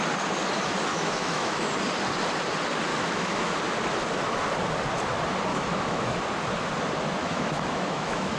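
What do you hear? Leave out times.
The Vartry River rushing over rocks: a steady, even noise of fast-flowing water.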